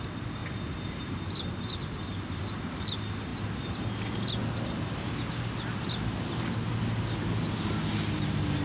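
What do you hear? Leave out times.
Small birds chirping in quick clusters of short calls over a steady low hum.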